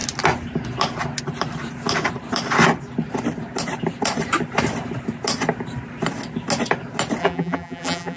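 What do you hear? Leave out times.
Kitchen knife chopping hot dogs on a plate.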